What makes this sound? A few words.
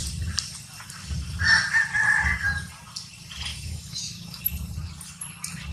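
animal call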